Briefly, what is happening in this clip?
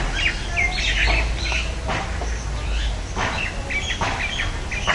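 Hands and a digging tool scraping and scooping soil out of a hole dug in an earthen floor, in short irregular scratchy strokes. Birds chirp faintly in the background.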